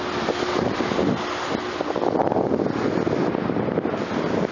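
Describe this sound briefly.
Wind buffeting the microphone over the rush of water at a fishing vessel's bow as it moves through the sea, with a faint steady hum underneath.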